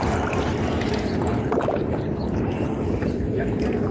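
Steady low rumble of wind and shallow sea water, with one brief voice sound about two seconds in.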